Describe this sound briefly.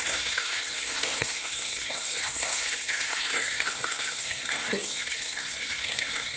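Chicken pieces deep-frying in hot oil in a steel wok, a steady sizzling hiss.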